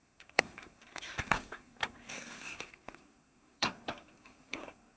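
Clicks and knocks of a metal computer case being handled, with short bits of rustling or scraping in between, over a faint steady hum.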